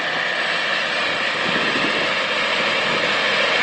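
John Deere 8850's V8 diesel engine working under load as the big four-wheel-drive tractor pulls tillage, a steady engine drone growing slightly louder as it approaches.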